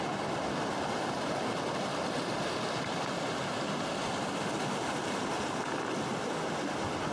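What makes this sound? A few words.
rushing noise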